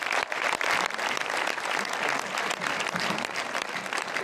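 An audience applauding in a theatre hall: many hands clapping irregularly, easing off somewhat toward the end.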